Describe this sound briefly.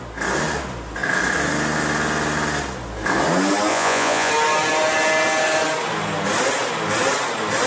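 Lambretta GP scooter's single-cylinder two-stroke engine being revved on a rolling-road dyno. The pitch climbs and drops back several times as the throttle is opened and closed.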